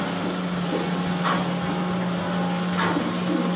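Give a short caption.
Coste straw bale shredder-blower running.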